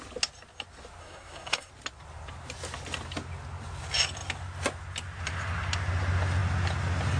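A low motor hum that builds up over several seconds and is loudest near the end, with scattered light clicks and clinks of metal parts being handled.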